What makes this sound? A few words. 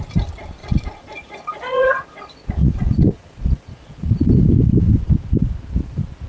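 handling noise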